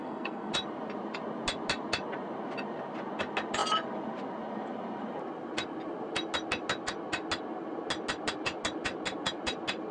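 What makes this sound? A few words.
hammer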